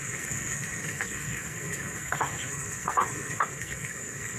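A chicken clucking in several short, spaced-out calls, more of them in the second half.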